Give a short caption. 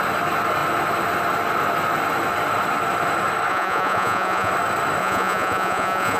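CNC milling machine spindle running with a drill bit cutting into the induction-hardened bedway of a lathe: a steady, even hiss with no breaks.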